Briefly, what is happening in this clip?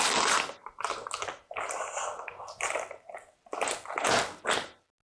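Packaging crinkling and rustling as a model locomotive is lifted out of its box.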